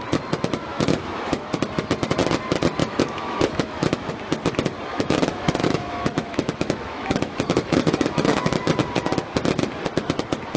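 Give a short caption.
Fireworks finale.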